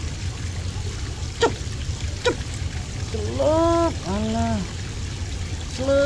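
River water flowing and rippling steadily. Over it come two brief falling chirps, then short pitched calls about halfway through and again near the end.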